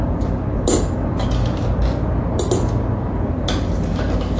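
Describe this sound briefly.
Cats eating from ceramic food bowls.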